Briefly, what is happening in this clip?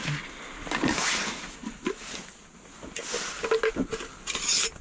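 Handling noises: rustling of clothing and a sleeping bag, with irregular light knocks and clicks as a plastic cup and lid are handled and set down.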